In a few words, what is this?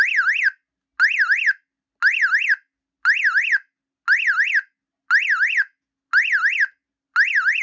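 car alarm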